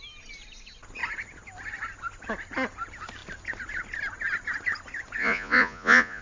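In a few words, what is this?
bird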